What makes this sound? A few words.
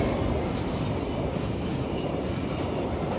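freight train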